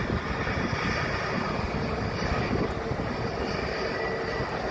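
Jet engines of an Azores Airlines Airbus A321neo at taxi power as the airliner rolls past: a steady rushing hum with a faint high whine.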